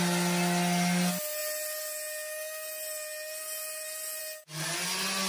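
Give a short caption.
Electric finishing sander running, sanding a painted body panel: a steady motor hum heard in several short cuts.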